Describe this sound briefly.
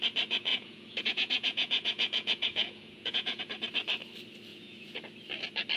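Great blue heron nestling begging.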